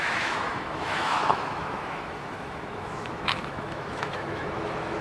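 Highway traffic going by, a rushing noise that swells twice in the first second and a half and then eases off, with a couple of sharp clicks a little past halfway.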